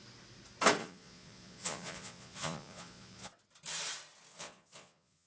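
A thin aluminum sheet panel is handled and set into place. There is a sharp knock about a second in, then several lighter knocks and a brief scraping slide.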